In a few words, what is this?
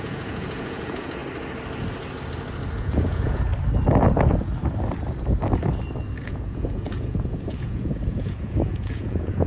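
vehicle engine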